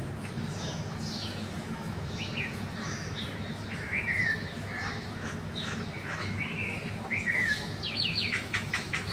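Small birds chirping in short scattered notes over a steady low background hum, with a quick rattling run of sharp ticks near the end, the loudest sound.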